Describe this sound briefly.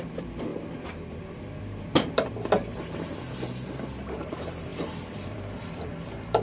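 Hot 52100 steel blade quenched in fast quench oil, with the oil sizzling and hissing as it flashes.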